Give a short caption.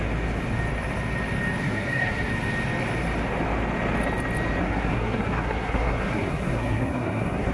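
Mi-8-type military helicopters taxiing with rotors and turbine engines running: a steady, loud rotor and engine noise with a heavy low rumble.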